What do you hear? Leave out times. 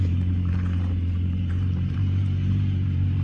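International WorkStar 7300 truck's diesel engine idling with a steady low hum.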